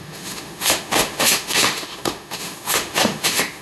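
Tarot deck being shuffled by hand: a run of short, irregular card slaps and flicks that begins about a second in.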